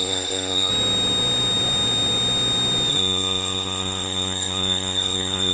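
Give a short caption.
Steady high electrical whine in the Cessna 172's intercom audio, typical of alternator whine. Its pitch follows engine speed.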